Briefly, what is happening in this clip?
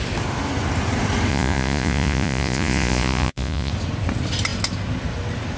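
Steady low rumble of street traffic, with motorbikes passing, and a few light clicks.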